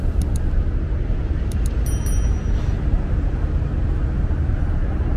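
City street traffic noise: a steady rumble of passing road vehicles, with a few faint high ticks about a half and one and a half seconds in.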